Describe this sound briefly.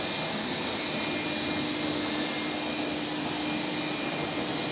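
Three robot vacuum cleaners (Xiaomi Mijia 1C, Lefant M201 and Ecovacs) running at once on a tiled floor.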